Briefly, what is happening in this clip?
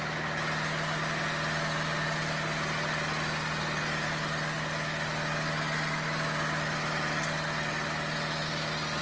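Zetor tractor's diesel engine running steadily as the tractor drives along, heard from inside the cab.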